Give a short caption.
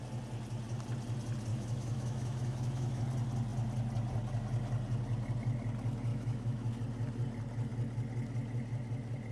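A V8 muscle car engine idling steadily with a low, pulsing rumble.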